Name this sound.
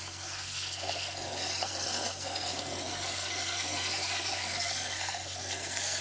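steam cleaner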